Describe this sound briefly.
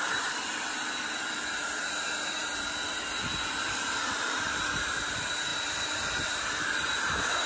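A motor-driven blower running steadily at full power: a loud, even rush of air with a faint whine. It is blowing dust out of a tractor's paper air filter element.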